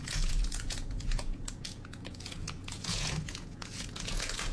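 Foil wrapper of a Pokémon trading-card booster pack being torn open and crinkled by hand, an irregular crackling rustle with louder bursts about a third of a second in and about three seconds in.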